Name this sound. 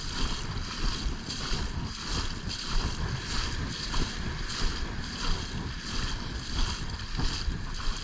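footsteps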